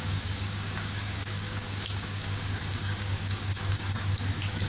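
Batter-coated elephant yam pieces deep-frying in hot oil in a kadai: a steady sizzle full of scattered small crackles and pops, over a constant low hum.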